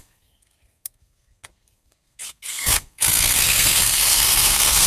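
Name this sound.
impact wrench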